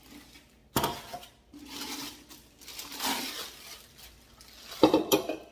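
Plastic bag crinkling as it is pulled off a glass kitchen canister, with a sharp knock about half a second in. Near the end the glass canister clinks and knocks as it is set down on the countertop.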